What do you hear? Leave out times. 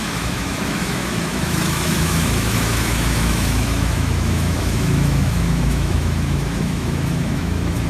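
City street traffic noise: car and truck engines running on the road, with a steady rumble.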